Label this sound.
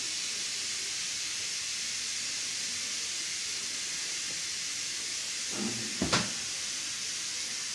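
hiss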